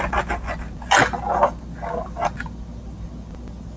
Sound effects > Objects / House appliances
Rubbing a Pencil against Domino's Pizza Box
I had no other cardboard object in the house so I got a pencil and my laptop and went downstairs to the kitchen and went up to the pizza and started rubbing the pencil against the outside of the lid of the Domino's Pizza Box which is slightly open (which the box is made out of cardboard and Domino's is the name of the brand that made the pizza and box) the pizza box was on the downstairs counter which is made out of granite i think
Dare2025-10, pizza